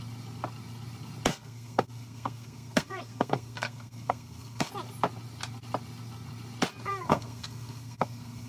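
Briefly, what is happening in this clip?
A hammer striking hand-held steel letter and number punches, stamping characters into a cast fine-silver bar.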